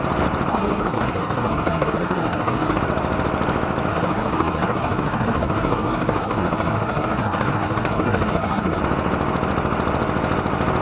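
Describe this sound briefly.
A boat's engine running steadily and loudly, heard on deck.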